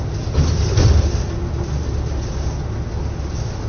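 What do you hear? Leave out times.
Ofunato Line BRT bus running, heard from on board: a steady rumble of engine and road noise.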